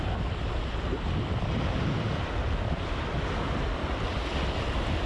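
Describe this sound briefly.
Sea waves washing and splashing close by, with wind rumbling on the microphone.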